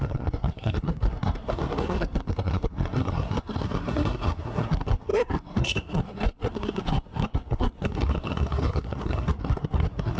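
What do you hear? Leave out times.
TVS Jupiter scooter's single-cylinder four-stroke engine running while riding in traffic, heavily overlaid by wind rushing over the helmet-mounted camera's microphone.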